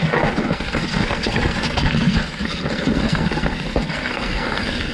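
Full-suspension mountain bike rolling slowly over a rocky dirt trail: tyres crunching over stones, with irregular knocks and rattles from the bike several times a second.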